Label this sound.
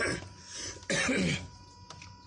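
cough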